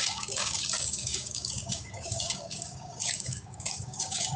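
Clear plastic bag wrapped around a TV remote control crinkling in short, irregular bursts as it is handled.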